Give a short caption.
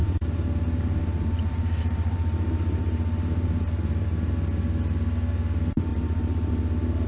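Steady low hum with a few faint steady tones above it, no speech.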